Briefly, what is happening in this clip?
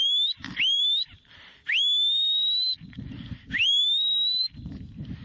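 A handler's herding whistle giving commands to working border collies: a long held note.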